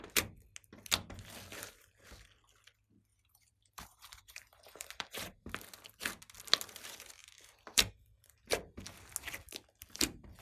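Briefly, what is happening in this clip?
Glossy slime mixed with clay, floam and glitter being kneaded, folded and squeezed by hand: wet squishing and crackling, with irregular sharp pops and clicks.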